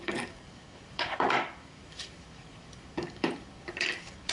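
Metal rings and a wristwatch clinking and tapping against a stone jewellery dish and tabletop as they are picked up and set down: a string of short, sharp clicks, the loudest about one and a half seconds in, with more near the end.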